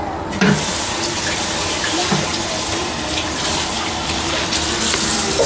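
A toilet being flushed: a sharp click of the handle about half a second in, then steady rushing water filling the bowl of a toilet with a blockage.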